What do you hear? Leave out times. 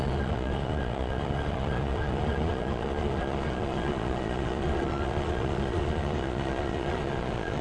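Norfolk Southern diesel-electric locomotives, an SD60E among them, rolling slowly past with their engines running in a steady low drone and hum.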